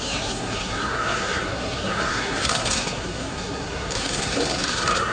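A crow cawing three times, each a short arched call, over a steady street hum.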